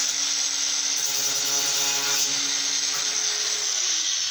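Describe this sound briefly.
Cordless angle grinder running under load, grinding metal angle iron: a steady whine over a loud high grinding hiss that rises and eases as the disc bites.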